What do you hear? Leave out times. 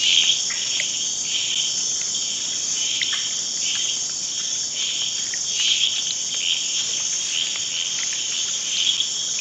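Rainforest insect chorus at night: a steady high-pitched trilling.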